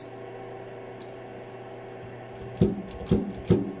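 Three short, loud scraping strokes about half a second apart as a hand-worked boring bar with a 3/16 in HSS bit shaves a keyway in steel, over a steady hum. The bit is taking too big a bite.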